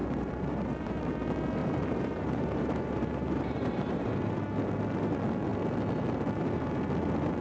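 Parrot Disco fixed-wing drone in flight, heard from its onboard camera: the electric motor and propeller whine, the pitch drifting slightly up and down, over heavy wind rush on the microphone.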